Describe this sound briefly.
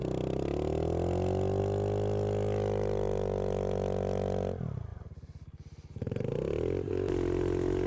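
Honda CRF70 pit bike's small air-cooled four-stroke single engine.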